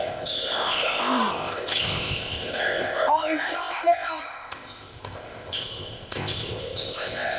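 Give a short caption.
Indoor basketball game with a ball bouncing on the hardwood court and shoes squeaking sharply a few times, with spectators' voices echoing in the gym throughout.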